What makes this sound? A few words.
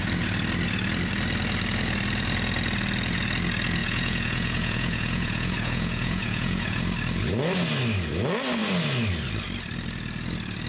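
motorcycle engine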